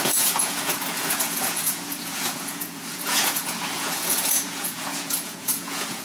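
Sacai bomber jacket being put on and adjusted: its shell fabric rustles in short irregular swishes and its metal zip pulls clink now and then, over a faint steady low hum.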